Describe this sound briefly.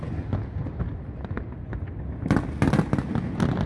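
Aerial fireworks display: rapid, overlapping bangs of exploding shells over a continuous low rumble, with no pause.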